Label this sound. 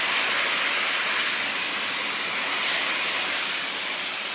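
jacket rustle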